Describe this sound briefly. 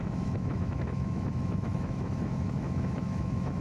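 Motorboat engine running steadily at speed while towing a parasail, with wind buffeting the microphone.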